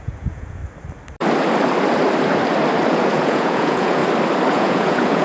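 River water rushing over rocks: a steady flowing noise that starts abruptly about a second in.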